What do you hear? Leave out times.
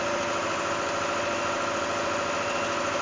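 Case 885XL tractor's diesel engine running steadily while driving, heard close up from the bonnet.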